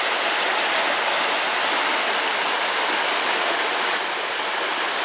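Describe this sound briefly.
Steady rush of running water, like a stream or small waterfall, unchanging throughout.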